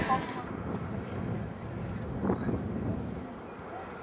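Trackside outdoor noise with indistinct, far-off voices. A rushing noise, likely wind on the microphone, is loudest at the start and dies down within the first second or so.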